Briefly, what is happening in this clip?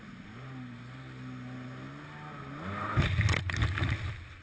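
Kawasaki 750SX stand-up jet ski's two-stroke twin running on the water, its pitch rising and falling over and over as the throttle is worked.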